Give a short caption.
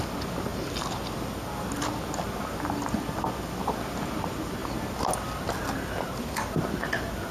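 A dog chewing a bone.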